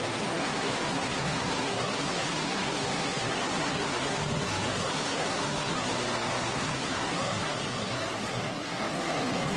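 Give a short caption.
Ocean surf: waves breaking and washing ashore in a steady rushing noise.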